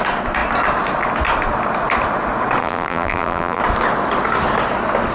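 Cardboard and clear plastic packaging being handled as a camera box is opened: irregular small clicks and crinkles, several a second.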